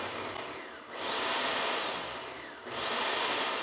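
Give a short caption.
Ninja countertop blender running at high speed, grinding fried dried chiles, peanuts and sesame seeds in oil into salsa macha. The motor whine starts suddenly.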